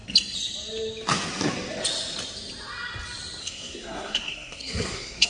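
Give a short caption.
Badminton doubles rally: sharp racket strikes on the shuttlecock with shoes squeaking and feet landing on the court, echoing in a large hall.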